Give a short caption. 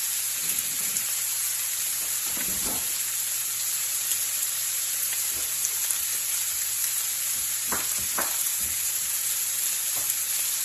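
Jumbo shrimp and chopped garlic sizzling steadily in olive oil in a frying pan, with a few faint ticks.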